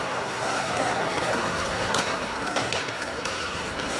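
Ice hockey game sound in a rink: a steady wash of skate and arena noise with a few sharp clacks of sticks and puck, the loudest about halfway through.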